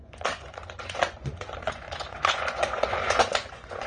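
Action-figure packaging being opened and handled: a quick, irregular run of plastic clicks, rattles and crinkles.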